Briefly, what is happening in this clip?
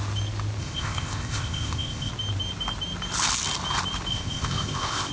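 Aftermarket rear parking sensor buzzer beeping.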